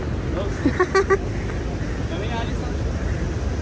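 Outdoor street ambience with a steady low hum and passers-by's voices. About a second in come three quick, loud, pitched blips, the loudest sounds here.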